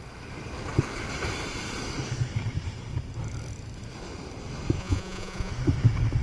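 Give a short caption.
Wind buffeting the microphone in a low, uneven rumble over surf breaking and washing up a sandy beach.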